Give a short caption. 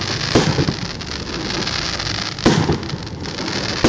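Aerial firework shells bursting overhead.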